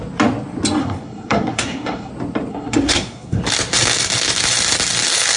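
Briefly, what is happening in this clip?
Arc welding on a truck's sheet-metal floor pan.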